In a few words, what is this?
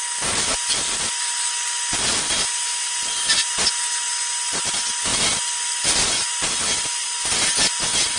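sander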